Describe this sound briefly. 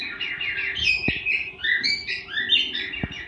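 A cockatiel chirping and whistling in long, fast runs of short notes.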